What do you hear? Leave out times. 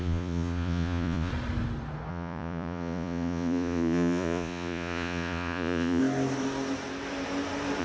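BMW E46 M3's 3.2-litre S54 inline-six with a Supersprint header-to-muffler exhaust and a CSL airbox, heard from inside the cabin while driving.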